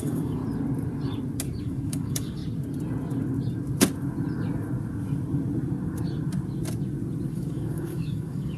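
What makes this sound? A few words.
rumble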